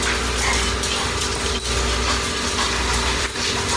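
A chocolate Labrador searching along a tile kitchen floor, heard as faint, scattered small clicks and rustles over a steady low appliance hum.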